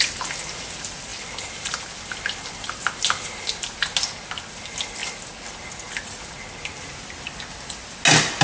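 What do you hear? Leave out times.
Braising liquid in a hot skillet of butter-sautéed shallots on an electric stove.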